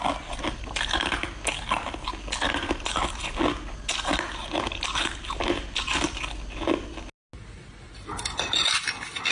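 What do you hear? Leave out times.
Clear ice cubes being bitten and chewed, a steady run of sharp crunches and cracks.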